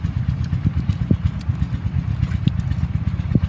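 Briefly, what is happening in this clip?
Crisp bites and chewing of raw red bell pepper.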